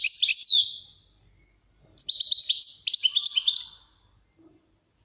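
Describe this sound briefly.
European goldfinch singing.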